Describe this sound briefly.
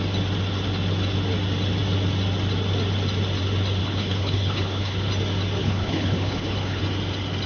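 Edge milling machine's single milling head running along the edge of a steel plate, milling it: a steady mechanical hum with a constant grinding of the cutter on the metal.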